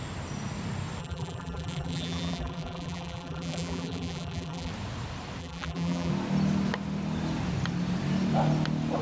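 Urban traffic ambience: a steady low rumble of vehicles, with an engine's low hum growing louder about six seconds in and a few sharp clicks.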